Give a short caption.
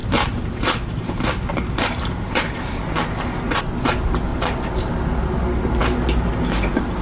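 Close-miked chewing of crunchy raw salad (iceberg lettuce and red cabbage), a steady run of irregular wet crunches and crackles.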